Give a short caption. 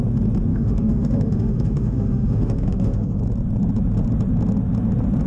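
Wind buffeting the microphone of a camera on a moving bicycle: a loud, steady low rumble, with road noise under it.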